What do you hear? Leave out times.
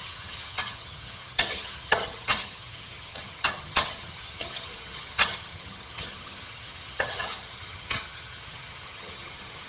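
Pork frying in a metal wok with a steady sizzle, while a metal spatula scrapes and clacks against the wok.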